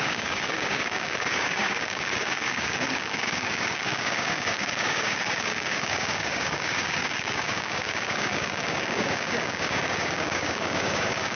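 Heavy monsoon rain falling, a steady dense patter of drops that goes on without a break.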